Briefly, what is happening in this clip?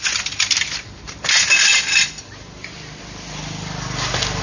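Small hard metal pieces clinking and tapping as they are handled.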